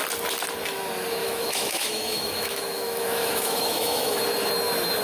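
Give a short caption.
Bagless upright vacuum cleaner running with a steady motor whine while it sucks up loose shredded stuffing and bits from a carpet.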